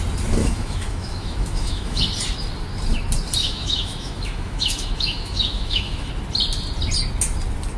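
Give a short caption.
Sparrows chirping busily in short repeated chirps at a bird feeder, over a steady low rumble of city noise.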